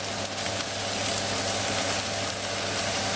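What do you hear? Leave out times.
Sliced onion and shredded vegetables sizzling as they fry in butter in a frying pan, stirred with a wooden spatula.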